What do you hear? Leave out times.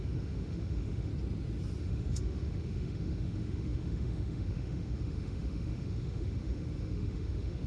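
Steady low rumble of jet engines and rushing air heard inside the passenger cabin of an Airbus A320-family airliner on descent.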